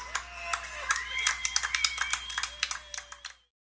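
Fireworks crackling in sharp scattered pops, with several thin whistling tones drawn out over a second or two; it all cuts off shortly before the end.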